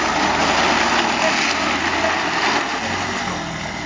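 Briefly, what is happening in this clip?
Moped engine running under way, mixed with a steady rushing noise of wind and road. The sound changes abruptly a few times.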